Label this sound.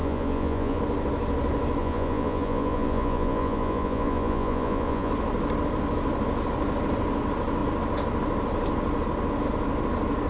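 outdoor ambience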